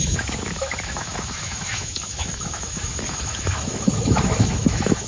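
Scattered small clicks, taps and drips from a kayak and paddle on still water, growing louder and closer together near the end, over a faint steady high hum.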